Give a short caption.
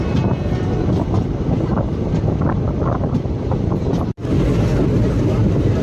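Passenger express train running at speed, its coach wheels clattering over the rails with a steady rush of wind past the open doorway.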